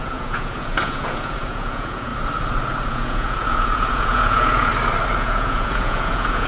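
Motorcycle riding at low speed, its engine and road noise heard through a handlebar-mounted camera as a steady hissy drone that grows louder about two and a half seconds in. Two short clicks about half a second in.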